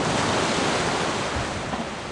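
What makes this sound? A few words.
surf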